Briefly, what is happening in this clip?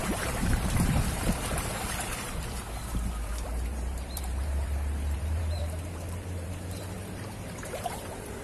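Pond fish, freshwater pomfret (pacu) among them, thrashing and splashing at the surface as they take thrown feed, a steady patter of small splashes.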